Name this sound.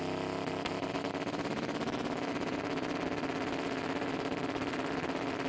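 race car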